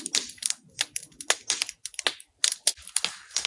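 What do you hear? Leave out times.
Campfire crackling with frequent sharp, irregular pops and snaps. Nylon hammock fabric and rope rustle as they are handled.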